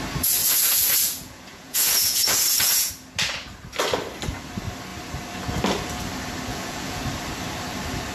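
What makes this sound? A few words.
air blow gun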